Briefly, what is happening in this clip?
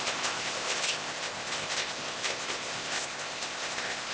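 Heavy rain falling steadily.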